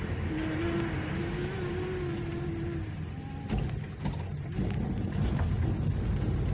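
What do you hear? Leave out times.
Steady low rumble of a car's engine and tyres heard from inside the cabin while driving.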